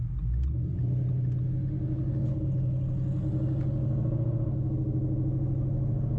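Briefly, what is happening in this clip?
Ford Mustang GT's 5.0 Coyote V8 with long-tube headers, an X-pipe and a muffler delete, heard from inside the cabin.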